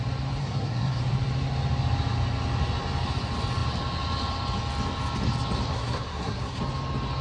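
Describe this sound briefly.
Amtrak California bilevel passenger cars rolling past close by: a steady rumble of steel wheels on rail over a low drone.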